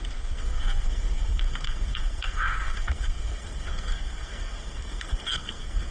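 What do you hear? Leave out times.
Skate skis and poles working on packed snow.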